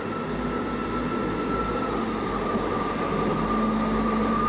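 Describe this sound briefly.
Class 159 diesel multiple unit's engines running and getting steadily louder.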